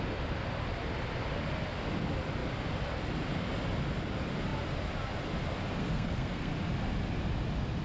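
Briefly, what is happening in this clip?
Steady rush of Niagara Falls, a huge volume of water pouring over the falls and crashing into the gorge, with wind gusting on the microphone.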